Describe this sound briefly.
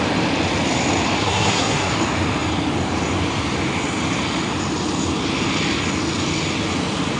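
Aircraft engine running steadily on the apron, a constant low rumble with a thin high whine over it.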